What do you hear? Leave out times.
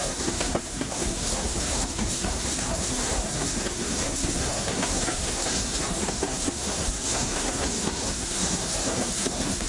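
BR Standard Class 7 'Britannia' steam locomotive 70013 hauling its train, heard from the carriage right behind it: a steady, loud rumble and clatter of coach wheels on the rails, with steam hiss.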